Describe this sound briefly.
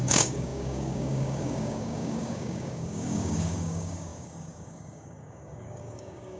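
A quick run of about five sharp clicks.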